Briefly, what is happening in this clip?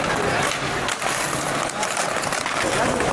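Skateboards rolling on stone paving, with repeated sharp clacks of boards popping and landing during flatground tricks. Voices and shouts from the crowd mix in.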